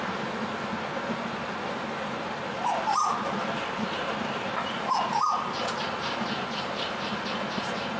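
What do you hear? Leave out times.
A bird calling.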